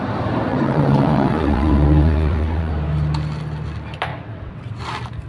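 Metal handling noise from a hydraulic bottle jack being taken apart at its base, with one sharp metal click a little past four seconds in and a short scrape about a second later. Under the first half, a steady low engine hum from a motor vehicle fades out.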